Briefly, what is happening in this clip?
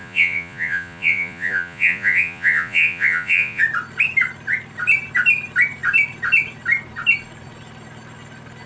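Yellow-vented bulbuls chirping at a nest of chicks.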